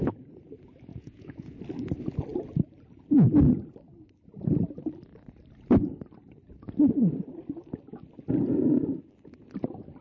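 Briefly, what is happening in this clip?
Muffled underwater water sound on a submerged camera: uneven gurgling and sloshing with dull thumps.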